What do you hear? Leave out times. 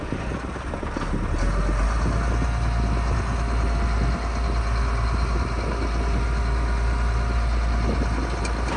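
Case IH 7220 Magnum tractor's six-cylinder diesel engine running, heard from inside the cab.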